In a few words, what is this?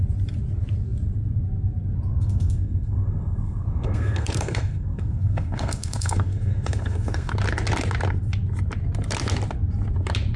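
plastic bag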